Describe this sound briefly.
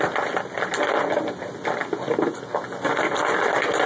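Yellow Labrador retriever crunching dry kibble from a stainless steel bowl: rapid, irregular crunching and clicking that comes in spells with brief pauses.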